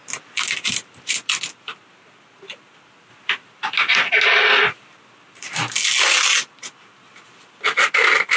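Clicks and rustles of a plastic UltraFit ultrasound headset being fitted and adjusted on a head. Near the middle come two rasps about a second long from its Velcro head strap being worked, and a quick run of clicks near the end.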